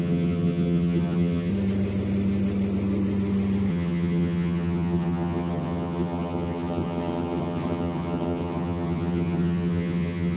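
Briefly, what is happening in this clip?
Diesel engine of a truck-mounted crane running steadily at a constant speed while the crane lifts well pipe.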